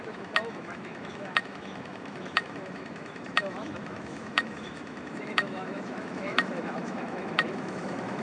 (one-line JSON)
{"title": "Amsterdam, Nederlands - Red light", "date": "2019-03-28 11:00:00", "description": "The sound of a red light into a dense traffic, tramways breaking through and planes from the Schiphol airport.", "latitude": "52.37", "longitude": "4.89", "altitude": "3", "timezone": "Europe/Amsterdam"}